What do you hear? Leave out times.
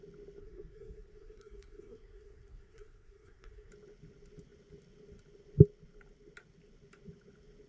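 Underwater sound through a GoPro's waterproof housing: a steady low hum with scattered clicks and knocks, a few of them sharp and loud.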